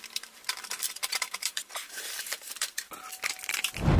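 Screwdriver turning out screws from an amplifier's sheet-metal chassis: a run of small, irregular metallic clicks and ticks. A loud thump comes near the end.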